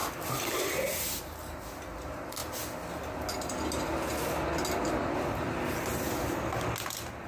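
Gas brazing torch burning with a steady hiss that sets in about one and a half seconds in and grows slightly louder, with a few sharp clicks.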